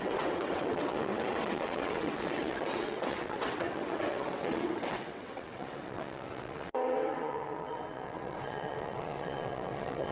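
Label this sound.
train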